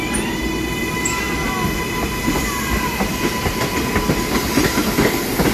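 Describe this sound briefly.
New York City subway 4 train of R142-family cars pulling out of an elevated station.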